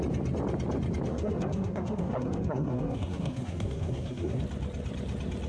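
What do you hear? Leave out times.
An engine running steadily for the whole stretch.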